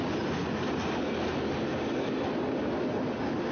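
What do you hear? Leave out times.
A freight train of enclosed autorack cars passing close by: a loud, steady noise of steel wheels on rail and the rattling cars.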